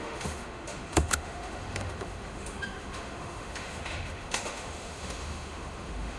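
Car assembly line at work: a steady machinery hum with several sharp metallic clanks, a close pair about a second in and another past the middle, and a brief pitched beep near three seconds.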